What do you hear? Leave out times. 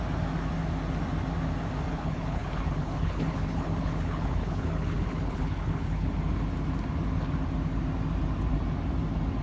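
Engine of a 1946 Ford jailbar truck on a 2000 Mercury Mountaineer chassis idling steadily, an even low hum without revs.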